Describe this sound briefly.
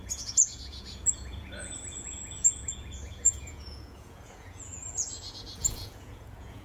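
Songbirds calling and singing around a seed feeder.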